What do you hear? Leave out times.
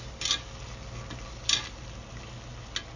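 Metal spatula stirring and scraping onion-tomato masala in a pressure cooker over a steady low sizzle of frying.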